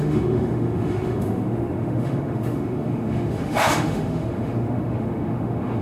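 Eating with bare hands: soft handling of rice and fried food with the fingers and faint chewing, with one short sharp smack about three and a half seconds in, over a steady low hum.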